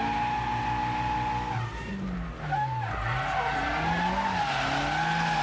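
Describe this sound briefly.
Drift car engine revving hard, its pitch climbing and dropping again and again as it is worked on and off the throttle through the slides. The tyres squeal almost without break over it, heard from inside the car.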